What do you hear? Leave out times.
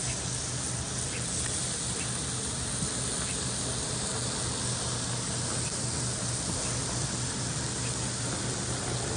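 Fish fillets sizzling on the grate of a cast-iron charcoal grill.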